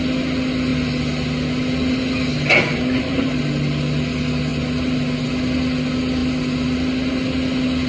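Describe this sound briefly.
Caterpillar 320D hydraulic excavator running steadily while digging, its diesel engine and hydraulics droning.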